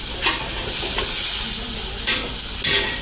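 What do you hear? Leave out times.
Pork chops sizzling with a steady hiss on the grill plate of an electric smokeless grill as they are turned over with tongs. There are several sharp clicks of the tongs against the grill.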